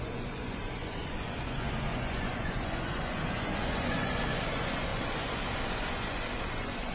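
Three-axle city bus driving past close by: a steady engine rumble with tyre and road noise that swells slightly as it goes by.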